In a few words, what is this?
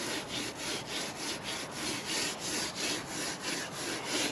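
sponge rubbing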